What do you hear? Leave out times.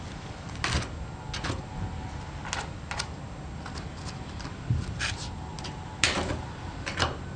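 Yorkshire terrier digging in sandy, pebbly soil, its paws scraping and flinging dirt and small stones in irregular quick scratches.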